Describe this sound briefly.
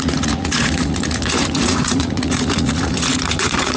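Foil wrapper of a Panini Prizm basketball card pack crinkling and tearing as it is ripped open by hand.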